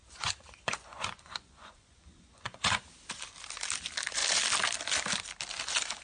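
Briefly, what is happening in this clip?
Clear plastic packaging crinkling as boxed BMX crank arms are handled and lifted out.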